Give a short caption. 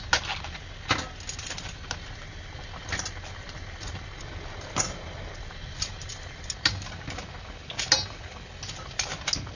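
Metal kitchen tongs clinking and scraping against a stainless steel pan and crab shells as boiled crabs are lifted out of the water, a string of irregular sharp clicks over a steady low hum.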